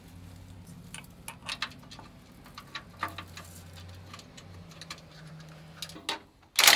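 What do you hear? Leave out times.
Small metal clinks and knocks of a steel bracket and its bolts being handled and fitted.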